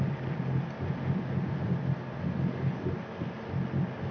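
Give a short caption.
Wind buffeting the microphone on a sailing schooner's deck: a loud, uneven low rumble over a steady low hum.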